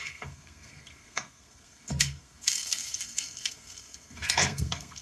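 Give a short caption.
Food being laid into a non-stick cooking pot: a few soft knocks and clicks with light rustling as whole fried potatoes and chicken pieces are placed onto par-cooked rice.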